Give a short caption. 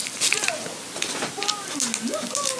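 White paper crinkling and crackling in irregular small snaps as it is folded and pressed by hand around a small foam block.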